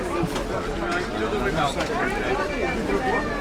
Soundscapes > Urban
250501 104438 FR Downtown market
Downtown market. (take 2) Here we are in an outdoor market located in Nanterre downtown (suburbs of Paris, France). One can hear the atmosphere of the market, with vendors promoting and selling their products (they’re mostly talking in French, but also in their own languages as some of them are from North-African countries), while customers are chatting and buying. In the background, usual noise from market, and almost no noise from the surrounding streets, as the recording has been made during Labour Day. Recorded in May 2025 with a Zoom H5studio (built-in XY microphones). Fade in/out applied in Audacity.
ambience, atmosphere, busy, buyers, buying, chatting, city, crowd, customers, downtown, field-recording, France, French, general-noise, lively, market, Nanterre, outdoor, people, sellers, selling, shouting, soundscape, suburban, talking, town, ubbub, vendors, voices, walla